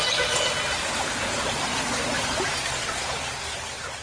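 Steady rushing background noise that slowly fades away toward the end.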